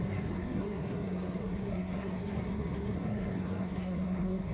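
A steady, unchanging low mechanical hum over dense background noise.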